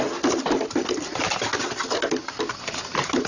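Baby goats' hooves clattering on a wooden deck as they bounce and skip about: rapid, irregular hollow knocks.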